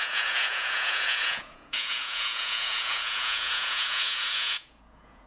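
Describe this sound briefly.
Airbrush spraying primer in long hisses, broken by a few short pauses where the trigger is let off.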